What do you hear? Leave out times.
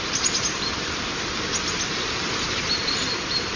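Forest ambience.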